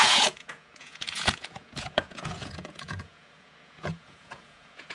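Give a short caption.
Packaging of a 2020 Donruss football trading-card box being torn and the cardboard box opened, with irregular rustling, tearing and sharp clicks.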